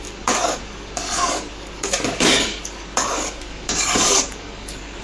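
Metal slotted spatula scraping and knocking against an aluminium kadai while stirring a thick mutton and potato masala: a series of scrapes with sharp clinks every second or so, easing off near the end.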